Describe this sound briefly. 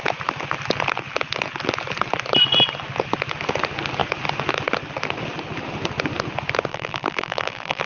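Heavy monsoon-cyclone rain falling, with a dense patter and many sharp taps of drops landing close to the microphone over a low steady hum.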